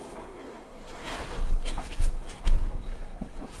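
A person getting up and moving about: soft low thumps of footsteps and scattered knocks and rustles of handling, starting about a second in after a quiet moment with a faint steady hum.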